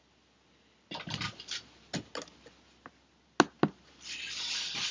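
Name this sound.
drawing on canvas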